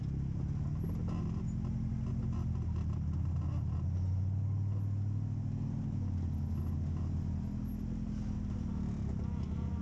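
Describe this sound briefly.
Off-road rock-crawler buggy's engine running and revving up and down in repeated swells.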